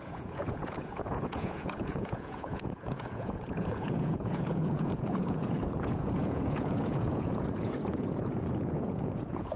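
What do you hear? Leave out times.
Water rushing and splashing along the hull of a pedal-powered recumbent boat under way at speed, with wind buffeting the microphone.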